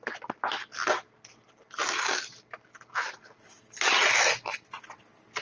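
Panini Zenith Dare to Tear trading cards being ripped open by hand: two short tearing sounds, about two and four seconds in, with light clicks of cards being handled.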